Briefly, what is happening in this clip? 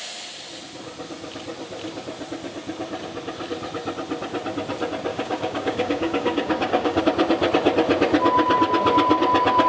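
Narrow-gauge steam locomotive hauling a train past.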